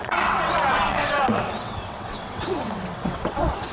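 People talking, with one sharp knock about one and a half seconds in.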